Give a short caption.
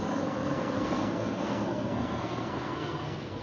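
Jet airliner flying low past.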